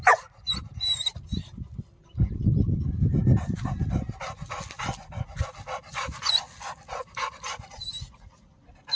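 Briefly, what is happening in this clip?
Yellow Labrador puppies barking: short, high single barks spaced irregularly, several in quick pairs, with a low rumble in between at times.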